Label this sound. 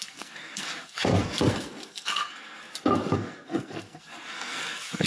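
wooden boards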